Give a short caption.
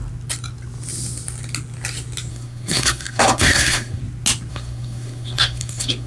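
Cardboard snack box being pried and torn open by hand, with rustling and crinkling bursts of packaging.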